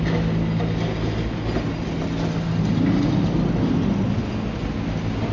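Street traffic: a motor vehicle's engine running with a steady low hum that swells for about a second midway, with faint footsteps ticking along.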